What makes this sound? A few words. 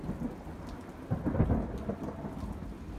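thunder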